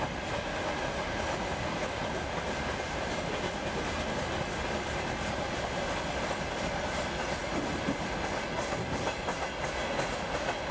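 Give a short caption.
Freight train of open gondola wagons rolling past in a steady rumble, with the wheels clattering over rail joints.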